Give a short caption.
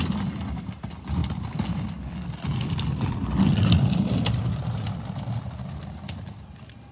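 Quad roller skate wheels rolling over rough pebbled pavement: a gritty rumble that swells and fades as the skater moves.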